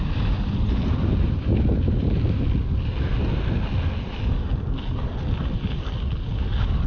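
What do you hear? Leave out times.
Wind rushing over a GoPro's microphone while a Giant Talon mountain bike rolls along a dry, gravelly dirt trail, its tyres crunching and rumbling on the ground.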